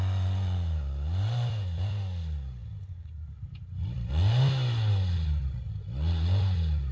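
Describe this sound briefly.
ATV engines revving up and falling back again and again.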